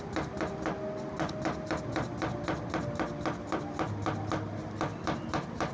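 Knife slicing a cucumber into thin rounds on a cutting board: the blade taps the board in an even rhythm, about three times a second.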